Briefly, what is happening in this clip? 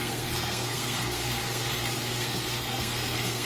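Small electric oil press running with a steady hum while it presses cacao beans, squeezing out cocoa butter and pushing the pressed cake out of its nozzle.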